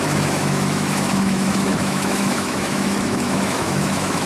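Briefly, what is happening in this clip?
Small motorboat's engine running at a steady speed, with a constant rush of water and wind noise over it.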